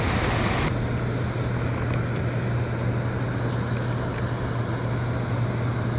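Small fishing boat's motor running steadily while trolling: a constant low hum under a steady rush of wind and water.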